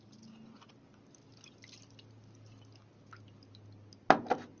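Water poured from a drinking glass into a glass baking dish of cola, trickling and dripping faintly. About three and a half seconds in come a quick pair of sharp knocks and a softer one just after.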